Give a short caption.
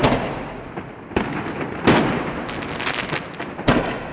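Fireworks going off.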